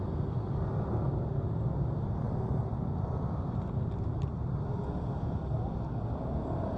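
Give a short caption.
Steady street traffic noise from a line of slow-moving cars, their engines running low and continuous with no single event standing out.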